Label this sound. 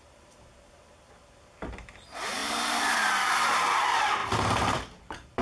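cordless drill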